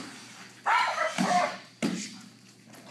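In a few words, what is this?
dog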